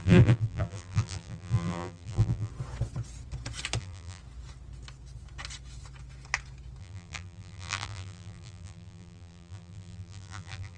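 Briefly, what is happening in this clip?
Origami paper being folded and creased by hand, close up.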